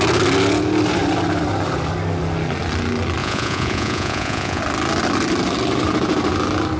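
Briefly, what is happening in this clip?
Engine of an orange Toyota short-chassis off-road racer revving as it runs the dirt course.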